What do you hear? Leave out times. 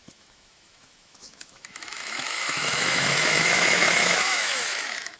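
Chainsaw cutting firewood in two runs.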